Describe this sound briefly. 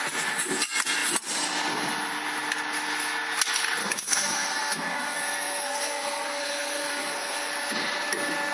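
Hydraulic square-tube bending machine running, with a steady hum from its hydraulic pump. Several sharp knocks land at uneven moments as the clamps and bend die work a square steel tube.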